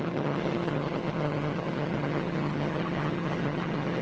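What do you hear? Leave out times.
Ultralight aircraft engine and propeller running at power, heard from the open cockpit.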